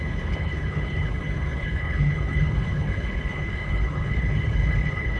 Eferdinger Str., Linz, Austria - 3 sound layers under the bridge - thumping trams, speedboats underwater, creaking moorings
The sound under the Nieblungen bridge can be spectacular. Trams thump and roar as their weight makes the whole structure reverberate and cars rock over the joints in particular spots. But it's not only what can be heard with human ears. Contact mics pick up the creaks and strains in metal mooring ropes that hold landing stages and large riverboats to the shore. And hydrophones can listen into the sound of tourist speedboats from underwater as they zip past. This latter is a loud, persistent (it never completely disappears), cutting whine, an intensely irritating drilling in your ear - real underwater sonic pollution. It can't be much fun being a fish in this part of the river. The recording mixes all these layers together. They were recorded simultaneously in sync.
11 September 2020, 12:34